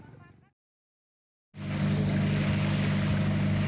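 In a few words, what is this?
boat engine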